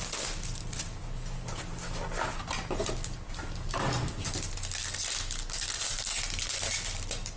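Foil trading-card pack wrapper being torn open and crumpled by hand, an irregular run of crinkling and tearing, with a single thump about four seconds in.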